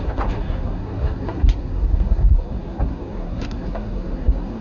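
Steady low electrical hum of fish-room equipment, with a cluster of low thumps and knocks from handling between about one and a half and two and a half seconds in, and a single sharp knock near the end.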